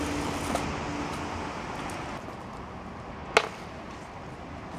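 Steady city background noise with a low hum that stops after about a second and a half, and one sharp knock about three and a half seconds in.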